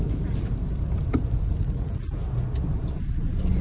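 Steady low rumble of a car on the road, heard from inside the cabin, with a brief click about one and a half seconds in.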